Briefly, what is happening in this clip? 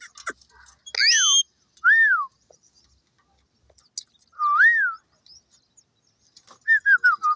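Caged ring-necked parakeets calling: after a quiet start, a quick run of harsh repeated calls.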